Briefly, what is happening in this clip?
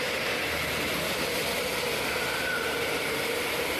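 Electric go-karts running laps on an indoor concrete track: a steady whine of motors and tyres, echoing in the hall.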